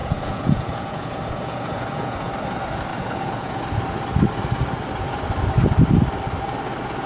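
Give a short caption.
Diesel engine of a BVG double-decker city bus running steadily near idle, a low hum with a constant whine over it. A few dull low thumps break in now and then.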